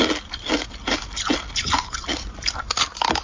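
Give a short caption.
Biting and chewing carbonated ice: a dense, unbroken run of crunches and crackles as the porous, crumbly ice breaks in the mouth.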